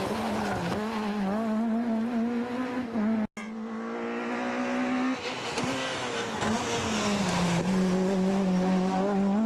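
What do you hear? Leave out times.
Talbot Samba rally car's engine driven hard at high revs, the note rising and falling as the driver lifts, brakes and accelerates through corners.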